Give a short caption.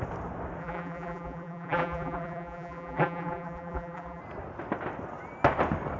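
Aerial firework shells bursting in a dense barrage.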